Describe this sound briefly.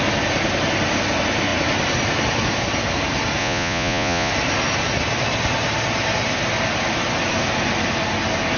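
Large vertical band sawmill running steadily and cutting through a log.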